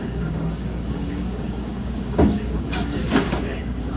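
Interior running sound of an N700 series Shinkansen car with Hitachi inverter equipment moving at low speed: a steady low rumble with faint steady motor tones, and a few sharp clacks from about halfway in.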